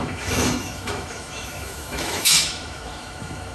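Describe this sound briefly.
Four-cylinder engine of a 1944 Allis-Chalmers B being turned over slowly by hand.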